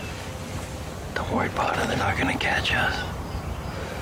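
A man's voice whispering a short phrase, lasting under two seconds, over faint outdoor background.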